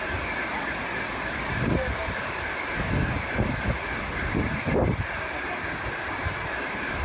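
Wind gusting against the phone's microphone, a few deep rumbles in the middle and the loudest about four and a half seconds in, over a steady hiss of rain on a flooded street.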